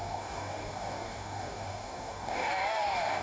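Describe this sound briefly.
Sheep bleating, three wavering calls.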